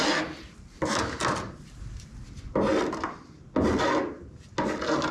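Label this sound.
stir stick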